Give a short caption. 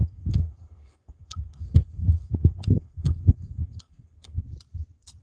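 A person chewing roasted chicken with the mouth open.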